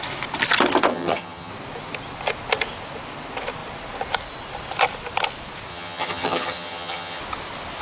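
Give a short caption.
12-gauge shotgun shells being pressed one by one into the AR-12's box magazine: irregular sharp plastic-and-metal clicks and snaps.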